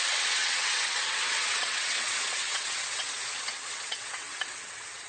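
Marinated rohu fish pieces tipped into hot mustard oil in a steel kadhai, the oil sizzling loudly and easing slowly, with scattered small pops and crackles.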